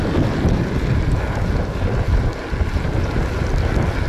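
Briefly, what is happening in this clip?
Wind buffeting the microphone of a camera on the handlebars of a bicycle moving at speed: a steady, loud, low rumble of rushing air.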